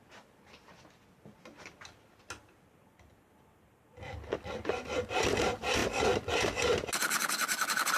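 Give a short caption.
Hacksaw cutting through a thin copper tube clamped in a bench vise.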